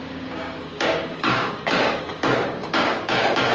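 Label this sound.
welder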